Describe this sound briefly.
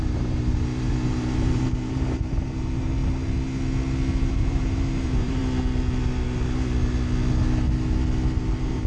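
Lexmoto Assault 125 motorcycle's single-cylinder 125cc four-stroke engine running at a steady cruise.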